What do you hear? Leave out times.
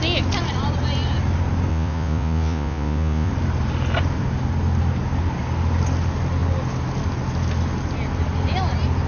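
Boat engine running with a steady low hum, under water and wind noise.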